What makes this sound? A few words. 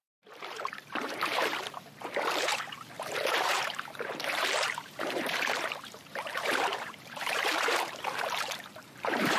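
water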